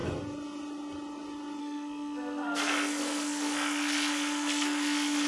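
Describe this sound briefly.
Vacuum membrane press machine running.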